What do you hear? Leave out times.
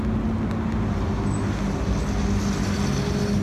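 A bus engine runs steadily close by amid street traffic.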